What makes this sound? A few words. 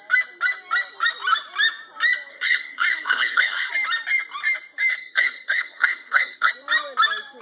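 seriema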